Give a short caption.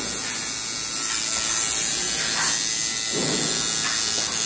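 Coil tattoo machine buzzing steadily as it tattoos skin.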